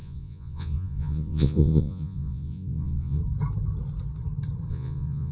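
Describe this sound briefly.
Underwater swimming-pool sound picked up by a submerged camera: a steady low rumble of water, with a few sharp knocks.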